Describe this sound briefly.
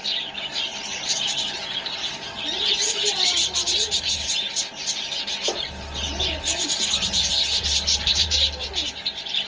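A flock of budgerigars chirping and chattering in a dense, continuous chorus.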